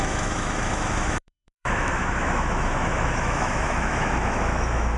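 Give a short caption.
Motor vehicle engine running steadily with road noise.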